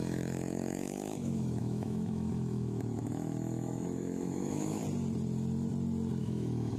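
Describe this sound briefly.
Children's mini GP motorcycles lapping a tight paved practice circuit.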